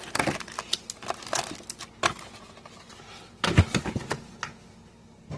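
Foil-wrapped Upper Deck hockey card packs crinkling and clicking as they are handled and stacked on a table, with a duller knock about three and a half seconds in.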